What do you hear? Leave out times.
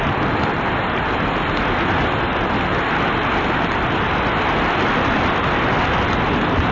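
Tornado wind and heavy rain at ground level: a loud, steady rushing roar with rain hitting throughout and no let-up.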